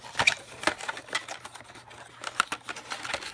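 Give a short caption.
Thin cardboard packaging handled by hand: a paperboard box and its folded insert rubbed, tapped and slid apart, making a dense run of small clicks and scrapes.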